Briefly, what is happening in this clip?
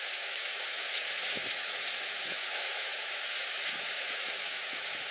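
Heavy downpour falling steadily on paving and parked cars: a dense, even hiss with a fine patter of drops, unchanging throughout.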